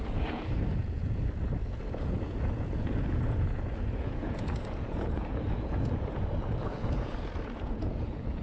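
Wind buffeting the microphone of a camera on a moving mountain bike: a steady low rush of noise, with a few faint clicks about four and a half seconds in.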